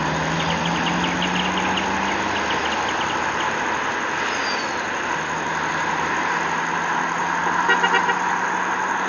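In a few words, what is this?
insects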